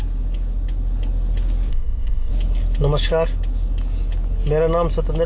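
Steady low rumble inside a car cabin, beginning abruptly just after the start, with a man's voice starting about two and a half seconds in.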